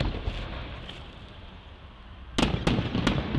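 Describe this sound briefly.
Aerial firework shells bursting overhead.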